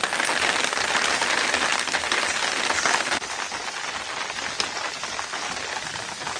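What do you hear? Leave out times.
Steady rain falling, a dense hiss of many small drop hits.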